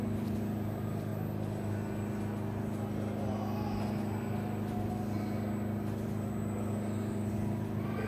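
Flight simulator's engine sound for a single-engine propeller plane: a steady, even drone.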